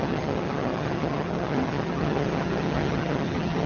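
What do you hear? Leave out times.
Steady rushing noise of ocean surf and wind.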